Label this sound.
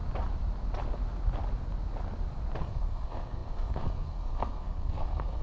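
footsteps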